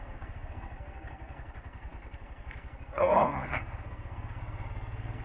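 Motorcycle engine running at low revs, a steady low rumble.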